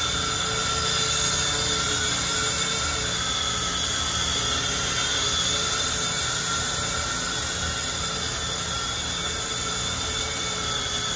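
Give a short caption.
Blackspyder XT micro RC helicopter's electric rotor motors whining steadily as it flies around the room, the pitch wavering slightly as the throttle changes.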